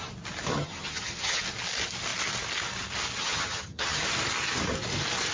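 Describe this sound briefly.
Wrapping crinkling and rustling as an item is unwrapped by hand.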